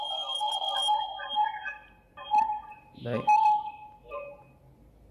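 Acoustic feedback howl from an EZVIZ C1C camera's two-way-talk speaker and a phone held close beside it: steady whistling tones that ring on after a spoken 'alo' and die away in the second half. The squeal ('kêu uu') comes from the camera's very loud mic and speaker looping through the phone at close range.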